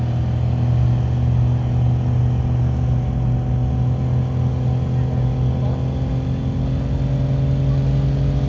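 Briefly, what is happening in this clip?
Modified diesel pickup's engine running at a steady held rpm while staged on the pulling sled before its pull.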